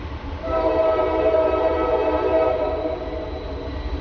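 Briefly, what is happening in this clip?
Diesel locomotive horn on the lead GE C40-8W sounding five blasts for a grade crossing as the train approaches. The fourth blast is short and the last is held on as the locomotive reaches the crossing. The blasts grow louder as it nears, over a steady low rumble.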